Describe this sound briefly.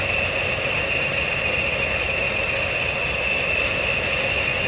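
A pair of BR Class 20 diesel locomotives idling at a standstill.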